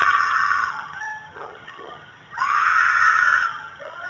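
A woman screaming in distress, picked up by a doorbell camera's microphone: one long, high scream right at the start and a second about two and a half seconds in, each lasting about a second.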